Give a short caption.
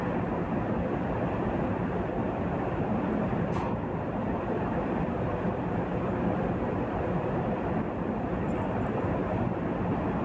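Steady rumble and hiss of a ship under way: the vessel's engine machinery droning with a constant low hum, mixed with wind and sea noise on the open deck.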